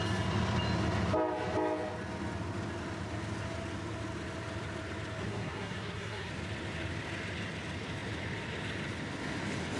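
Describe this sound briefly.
A CSX diesel-hauled manifest freight train passing.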